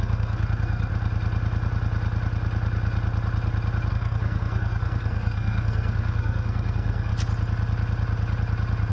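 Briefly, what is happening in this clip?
Polaris Sportsman 850 XP ATV's twin-cylinder engine idling steadily.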